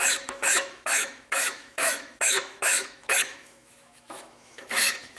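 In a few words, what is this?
rasp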